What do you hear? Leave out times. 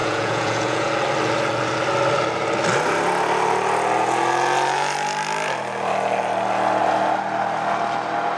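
Compact pickup drag truck's engine running at the starting line.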